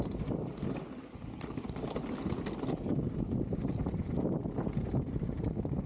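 Wind buffeting an action-camera microphone over the rolling noise and rattle of a Specialized Status 160 mountain bike riding a dirt trail, with a brief dip in level about a second in.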